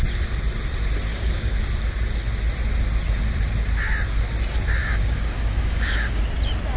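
Wind rumbling on the microphone, with a bird giving three short calls about a second apart from about halfway through, then a few fainter chirps.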